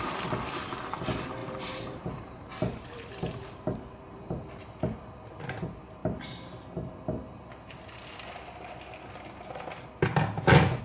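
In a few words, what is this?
pouring water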